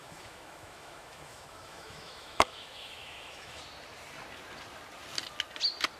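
Spring-powered bolt-action airsoft sniper rifle firing one shot, a single sharp crack about two and a half seconds in. Near the end comes a quick run of clicks and clacks, the bolt being worked to re-cock it.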